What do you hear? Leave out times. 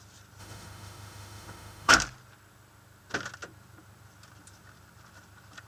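Rally car engine idling with a steady low hum, heard from inside the cabin. A few sharp knocks sound over it.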